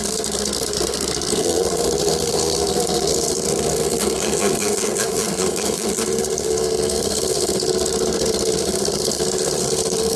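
Drag-racing motorcycle engine idling steadily, picking up slightly about one and a half seconds in. A rapid rattle of even clicks runs for about two seconds near the middle.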